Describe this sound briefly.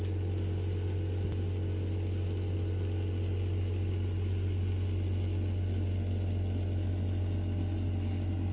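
A steady low machine hum, like a motor idling, that holds unchanged throughout.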